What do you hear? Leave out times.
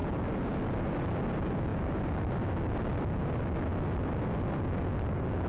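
Loud, steady rush of wind buffeting the microphone on a moving motorcycle, mixed with the engine and road noise of riding through scooter traffic.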